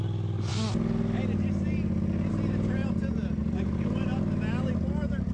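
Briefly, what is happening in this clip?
Off-road vehicle engine idling steadily close by.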